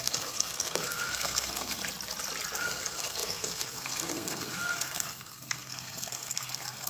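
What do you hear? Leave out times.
Water pouring in a stream into a metal wok of fried fermented bamboo shoots.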